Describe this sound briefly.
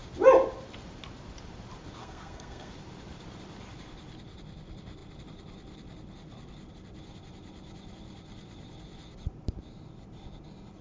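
Pencil scratching softly on toned drawing paper in short shading strokes.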